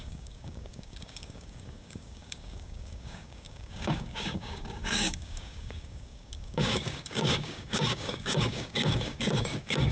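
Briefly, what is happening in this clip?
Wood being worked by hand with repeated scraping strokes. A few single strokes come first.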